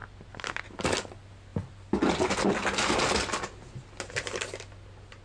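Crinkling of a plastic soft-bait package being handled: two short rustles, then a longer stretch of crinkling about two seconds in, and another short rustle near the end.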